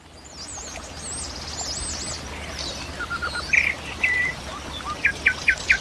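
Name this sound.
songbird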